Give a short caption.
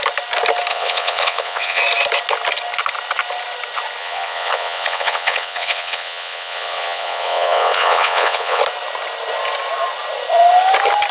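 Fast-forwarded workshop handling noise: a rapid, irregular clatter of clicks and knocks from hand tools and the covers and parts of a Pfaff Performance Icon sewing machine being serviced, thin with no low sounds.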